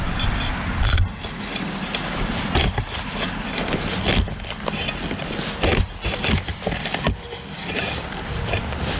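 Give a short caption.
A Nomad RootSlayer digging shovel stabbing into turf and soil to cut a plug over a detected target: a series of sharp strikes, each with a short scrape. The camera microphone is mounted on the shovel, so each strike is close and loud.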